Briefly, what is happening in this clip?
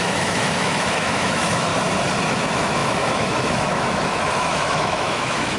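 Embraer E-Jet's twin turbofan engines at high power for takeoff.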